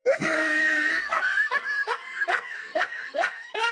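A person laughing loudly in a high voice: one long shrieking laugh, then a string of short rising "ha" bursts, about two or three a second.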